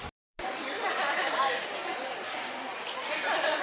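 Indistinct chatter of many voices in a large, echoing room, after a brief cut to silence just after the start.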